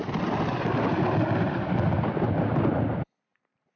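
Loud, continuous rolling rumble of thunder that cuts off suddenly a little over three seconds in.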